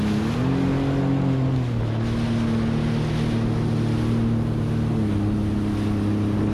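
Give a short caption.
Sea-Doo jet ski engine running under way, its pitch rising and dipping a few times with the throttle, over the rush of water and wind.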